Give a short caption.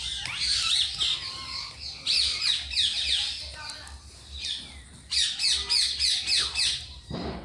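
Many small birds chirping and squawking in a busy chorus of high calls, with rapid trilled runs.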